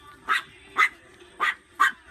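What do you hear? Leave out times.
Small dog yapping in short, high-pitched barks.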